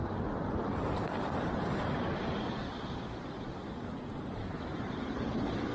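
Steady, low rushing outdoor noise with no distinct events, dipping slightly in the middle.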